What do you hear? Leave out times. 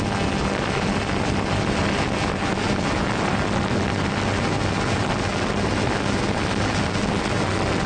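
DJI quadcopter drone's motors and propellers running in flight, a steady low hum heard from the camera carried on the drone, with wind rushing over the microphone.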